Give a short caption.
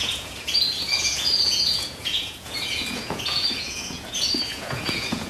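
Many caged canaries chirping and trilling together, a faint chorus of quick, overlapping high calls.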